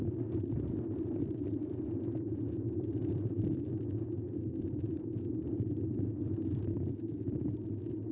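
Steady low rumble of riding a Pexmor electric bike along a paved path behind a John Deere UTV: road and wind noise of the moving ride, even throughout with no sudden sounds.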